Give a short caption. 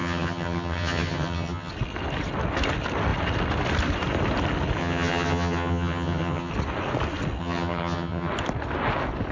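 Wind rushing over a chest-mounted phone microphone during a fast mountain-bike descent, with tyres rolling over a dirt trail and scattered short knocks and rattles from the Canyon Spectral enduro bike.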